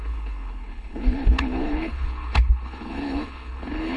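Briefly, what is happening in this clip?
Dirt bike ridden along a forest singletrack, its engine revving up and falling back again and again as the rider works the throttle, over a steady low rumble.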